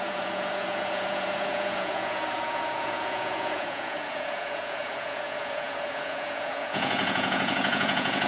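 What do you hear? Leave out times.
Komatsu PC160LC excavator engine running steadily.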